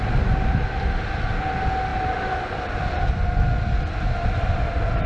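Electric skateboard's direct-drive hub motors whining steadily while riding, the whine sinking slightly in pitch near the end, over a low rumble.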